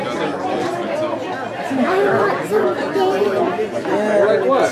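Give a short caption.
Chatter of several people talking at once, with no single clear voice.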